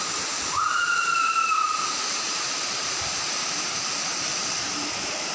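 Steady rushing roar of a waterfall. About half a second in, a single high whistle sounds for about a second, sliding up at its start and then easing slightly down.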